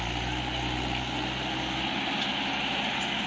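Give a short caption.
Swaraj tractor's diesel engine running hard under load as it drags a loaded sand trolley up a soft slope. Its low note changes several times as the revs rise and fall.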